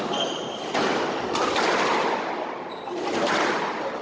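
Squash rally: the ball is struck by rackets and smacks off the court walls about three times, each hit echoing in the enclosed court. There is a short sneaker squeak on the wooden floor near the start.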